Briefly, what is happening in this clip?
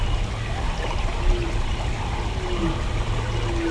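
Steady rush of running water from a woodland stream.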